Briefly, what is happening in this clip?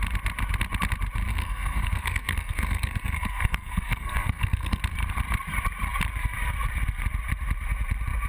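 Homemade radio-controlled tracked vehicle driving over sand, heard from on board: a steady drive whine over a dense rumble and rattle from the tracks and running gear.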